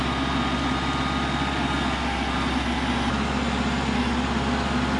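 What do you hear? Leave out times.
Kubota compact tractor's diesel engine running steadily as the tractor drives and works its front loader with pallet forks.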